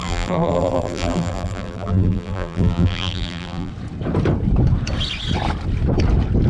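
Wind buffeting the microphone aboard a small aluminium fishing boat, with several sharp knocks against the boat and a drawn-out vocal call about half a second in.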